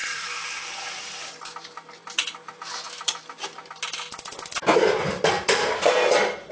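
Water hissing briefly, as from a tap, then a few scattered clicks and knocks, and from about five seconds in a loud clatter of metal pots and pans falling and banging together.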